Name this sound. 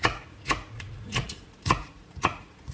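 knife chopping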